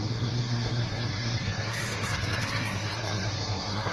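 Street traffic heard from inside a car's cabin, cars going past. A steady low hum runs underneath at an even level.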